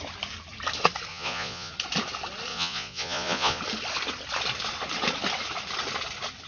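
Pond water splashing and sloshing as men wade and drag a seine net, with fish thrashing at the surface inside the net, a dense run of quick irregular splashes.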